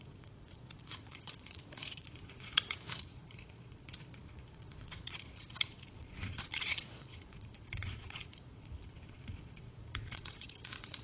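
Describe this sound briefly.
Utility-knife blade shaving and scraping a dry bar of Fax soap, crisp crackling and snapping as flakes break off. The strokes come in irregular short scraping runs with sharp separate clicks between them.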